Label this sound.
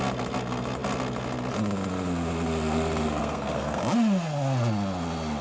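model boat engine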